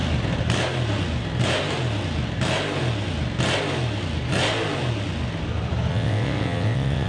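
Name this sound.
motorcycle engine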